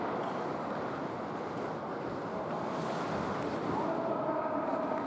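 Steady ice-rink ambience during hockey play: the continuous scrape and hiss of skates on the ice in a large echoing arena.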